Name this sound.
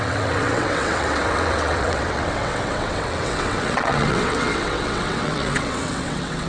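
knife chopping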